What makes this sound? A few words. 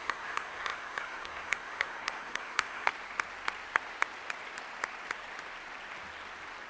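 applause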